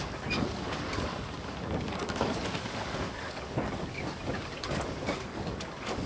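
Wind buffeting the microphone over the rush of water as a Prindle 19 catamaran sails fast through chop, with irregular splashes and slaps of spray and waves against the hulls.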